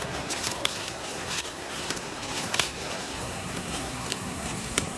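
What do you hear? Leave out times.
Dry bean vines and pods rustling and crackling as they are picked by hand, with many small snaps and clicks over a steady background hiss.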